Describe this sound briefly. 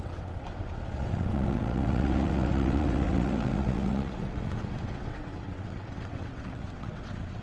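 Volkswagen Beetle's air-cooled flat-four engine running as the car drives off.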